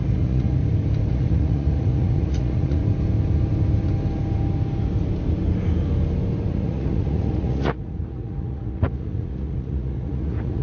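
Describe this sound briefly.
Steady cabin noise of a jet airliner climbing after takeoff: a loud, even rumble of engines and airflow with a faint steady hum.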